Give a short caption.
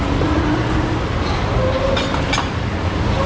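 Background noise of a working fish shop.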